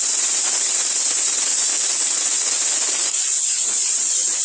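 Aluminium pressure cooker on a gas burner venting steam through its weighted valve: a loud, steady high-pitched hiss, showing the cooker is up to pressure. A rougher layer under the hiss thins out about three seconds in.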